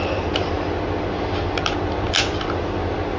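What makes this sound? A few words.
controller buttons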